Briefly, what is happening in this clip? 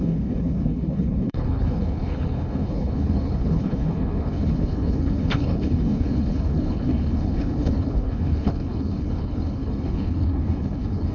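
Steady cabin noise of an Airbus A340-600 in cruise flight: a low, even rush of airflow and engine drone.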